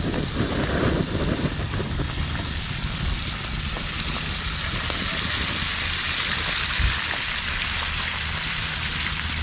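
A whole chicken deep-frying in a pot of hot oil: a steady, dense sizzle of bubbling oil with fine crackling.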